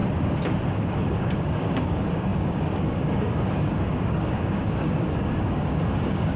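Steady low background rumble of a room, with a few faint clicks.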